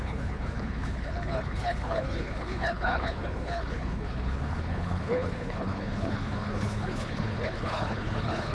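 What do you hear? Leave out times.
Engine of a Volvo BV202 tracked over-snow carrier running under load as the vehicle crawls through a muddy pond.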